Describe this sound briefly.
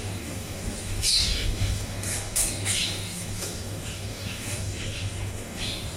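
Birds chirping: scattered short, high calls.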